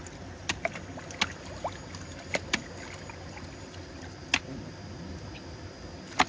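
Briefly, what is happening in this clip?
Water sloshing and trickling, with about a dozen sharp clicks or small splashes at irregular intervals over a steady low background noise.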